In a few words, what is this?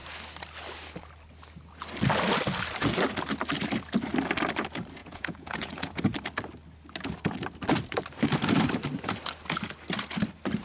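fish splashing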